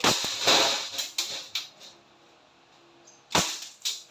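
Crosman P10C CO2-powered 4.5 mm steel-BB pistol firing several shots in quick succession, with glass bottles shattering under the hits. A pause of about a second and a half, then another quick string of shots near the end.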